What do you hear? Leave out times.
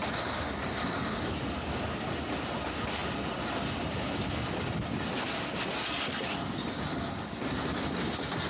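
Passenger train pulling out of a station, heard from its own coach: a steady rumble and clatter of the wheels on the rails and points.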